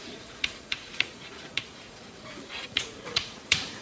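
Chalk writing on a chalkboard: a series of faint, sharp taps and short strokes as a word is written, the sharpest tap near the end.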